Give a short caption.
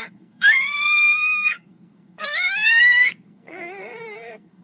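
Puppy howling.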